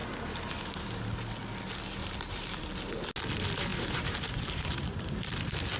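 Plastic parcel wrapping crinkling and tearing as it is cut open with a small knife: faint at first, with sharp crackles growing louder over the last two seconds.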